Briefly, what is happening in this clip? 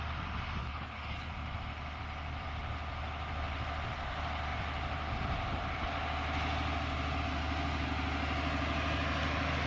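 International Harvester 86-series tractor's diesel engine running steadily under load while it pulls a planter.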